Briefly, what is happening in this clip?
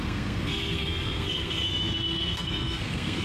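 Steady street traffic noise.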